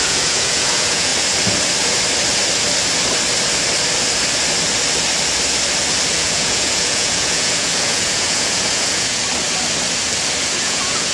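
Steady rain pouring down, a dense even hiss that does not let up.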